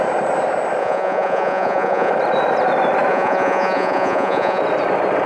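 Radio-controlled model truck running, a steady, even mechanical noise with no breaks.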